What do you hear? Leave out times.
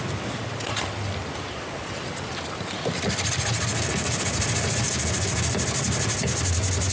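Hand sanding of body filler on a classic Mini's rear panel with a sanding sponge: three spells of rasping strokes broken by short pauses.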